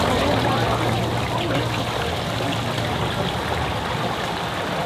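Hot oil in a deep fryer sizzling steadily with a fine, dense crackle as pieces of stinky tofu fry in it.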